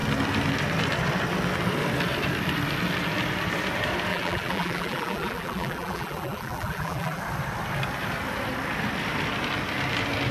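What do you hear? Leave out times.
Model camelback steam locomotive and tender running along the track: a steady rolling rattle of wheels and motor, with a few sharp clicks along the way.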